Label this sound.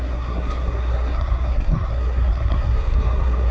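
truck engine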